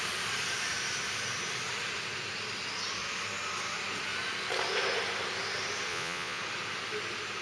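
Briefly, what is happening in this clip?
Electric 1:10 RC car motors whining up and down in a reverberant sports hall.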